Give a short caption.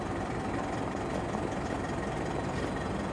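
Truck engine running steadily to drive the hydraulics of a Karba 14-metre truck-mounted folding aerial platform as its boom raises the basket.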